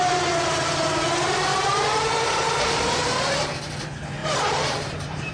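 Electric winch whining as it hauls a car up onto a trailer, its pitch sagging and then rising with the load, then cutting off about three and a half seconds in. A steady low engine hum runs underneath.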